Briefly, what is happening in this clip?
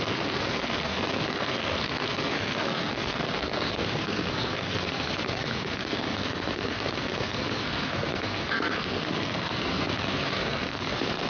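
Steady, fairly heavy rain, with many individual drops ticking on a clear plastic umbrella close overhead.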